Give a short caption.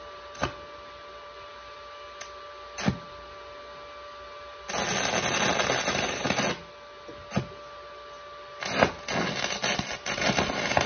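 Stick welding with an inverter welder at about 120 amps, burning a nail in place of a welding electrode.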